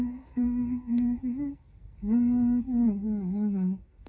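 A woman humming a tune with her lips closed: two phrases of held notes, the first a few short notes on one pitch, the second a longer note that dips and wavers in pitch toward the end.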